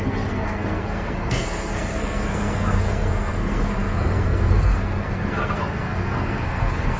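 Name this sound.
vehicle engine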